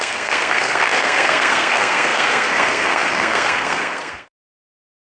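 Audience applauding, a dense, steady clapping that cuts off abruptly about four and a half seconds in.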